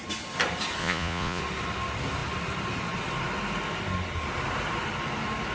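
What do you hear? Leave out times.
Semi-automatic toilet paper roll packing machine running, with a steady hum and a faint high tone, scattered clicks and knocks from its mechanism, and several short hisses of air from its pneumatic cylinders.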